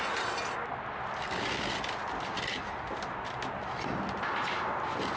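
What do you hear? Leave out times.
Several sharp knocks of wooden blocks and a metal bar being handled on a steel deck, over a steady background hiss.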